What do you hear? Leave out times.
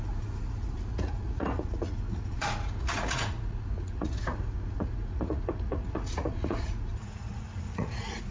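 Kitchen knife slicing through a tamagoyaki rolled omelette on a wooden cutting board.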